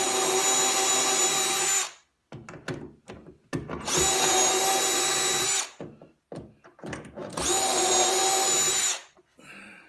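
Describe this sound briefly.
Cordless drill boring shelf-pin holes through a shelf-pin jig into a cabinet side.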